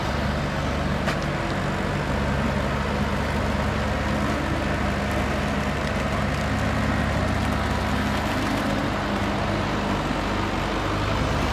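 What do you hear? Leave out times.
Diesel engine of a wheeled excavator running steadily as it digs out pond sludge.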